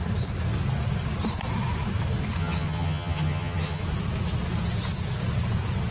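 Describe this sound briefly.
Chirping from the surrounding forest.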